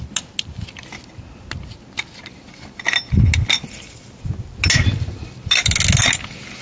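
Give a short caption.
Socket ratchet wrench clicking in short bursts of strokes while a tight spark plug is worked loose on a 2007 Mercury 115 hp outboard.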